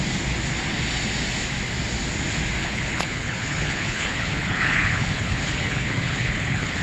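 Steady hiss of heavy rain in a thunderstorm, with a low rumble underneath and a single sharp click about three seconds in.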